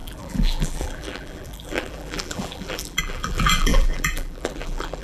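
Close-up eating sounds: crunchy chewing of Caesar salad, with forks clicking and scraping in glass dishes. The crunching comes thickest a little past halfway.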